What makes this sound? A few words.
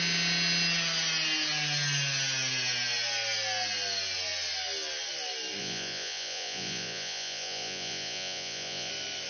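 electric motor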